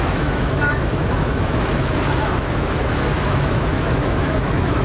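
Star Ferry crossing the harbour, heard from its open lower deck: a steady rush of water breaking along the hull, with a low rumble underneath and wind on the microphone.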